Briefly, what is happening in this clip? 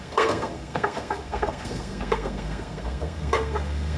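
Hands handling small tools and wiring parts on the sheet-metal top of an electric water heater: scattered clicks and light metallic clatter.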